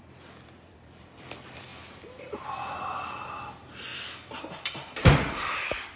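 A loud thump on a kitchen worktop about four and a half seconds in, with breathy gasps around it.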